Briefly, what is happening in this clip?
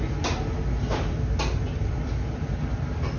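Metal tongs clicking several times against a charcoal grill grate as grilled fish is lifted and turned, over a steady low rumble of kitchen noise.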